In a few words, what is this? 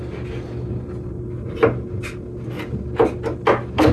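lathe spindle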